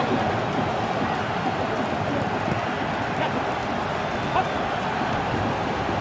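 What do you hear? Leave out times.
Steady ambient hiss from the pitch-side microphones of a football broadcast in an empty stadium.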